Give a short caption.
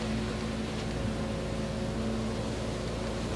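Steady electrical hum of film-set equipment, with several steady low tones under a faint hiss and a faint click or two.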